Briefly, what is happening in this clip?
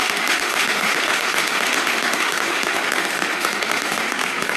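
Conference audience applauding at the close of a talk.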